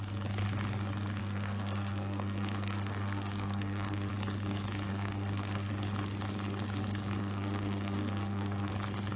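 Bare-electrode immersion water heater humming steadily at mains frequency while the water around its electrodes boils with a crackling, fizzing sound. The sound comes from mains current passing straight through the water between the electrodes.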